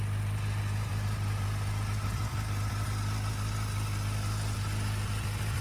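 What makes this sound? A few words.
motorcycle engine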